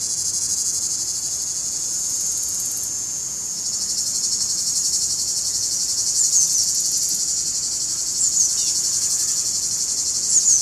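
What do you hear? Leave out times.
High, cricket-like chirring.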